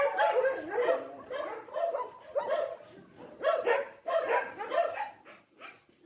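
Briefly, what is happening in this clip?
Dogs barking over and over in short, overlapping barks.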